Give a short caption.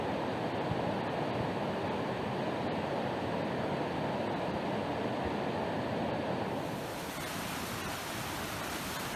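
Rushing river water of whitewater rapids heard from a raft, a steady, muffled rush.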